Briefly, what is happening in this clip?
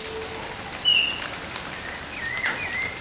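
Steady rain falling.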